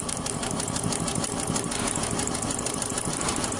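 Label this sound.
sewing machine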